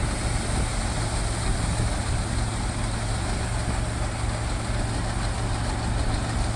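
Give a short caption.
Tractor-driven stationary threshing machine running steadily while threshing sorghum (jowar) heads: a constant low engine hum with an even rushing noise above it.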